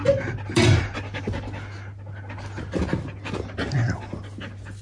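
Dog panting at close range, with scattered rustling and one sharp knock about a second in.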